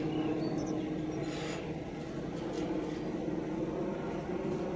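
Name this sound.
crane engine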